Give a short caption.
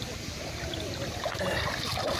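Shallow water splashing and sloshing irregularly around a wading man's legs and hands as he handles a cast net's line.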